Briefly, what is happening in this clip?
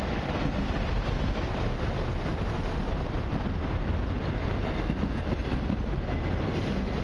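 Freight train of autorack cars rolling past at close range: a steady rumble of steel wheels on rail, with scattered clicks of wheels passing over rail joints.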